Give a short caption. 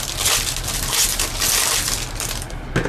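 Plastic trading-card pack wrapper crinkling and tearing as the pack is unwrapped by hand.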